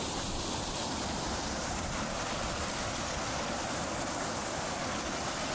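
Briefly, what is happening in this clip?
Water running and splashing down the stone steps of a garden cascade, a steady rushing sound.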